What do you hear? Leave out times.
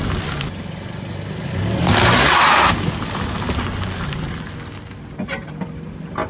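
A car tyre slowly rolling over and crushing a series of objects, heard as four separate bursts of crunching and squashing.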